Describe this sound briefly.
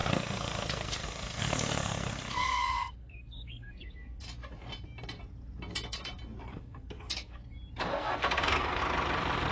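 Tractor engine sound running steadily.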